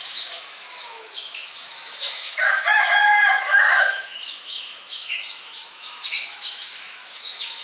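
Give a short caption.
Outdoor birdsong.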